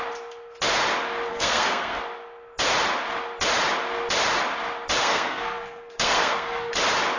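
CZ 75 Kadet .22 LR pistol firing a steady string of shots, about one a second, each crack followed by a short echo, with a metallic ring held underneath. It cycles every round even though, by the shooter's account, it is dirty and dry.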